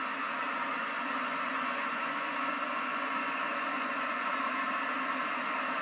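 Steady, even hiss of a gas burner running, with a faint low hum underneath.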